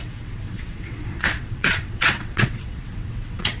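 A deck of tarot cards shuffled by hand, faint, with about five short card slaps in the second half.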